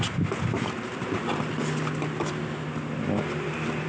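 Scattered clicks and knocks of handling a fishing reel's packaging: its box, bag and papers. A steady low hum sets in about one and a half seconds in.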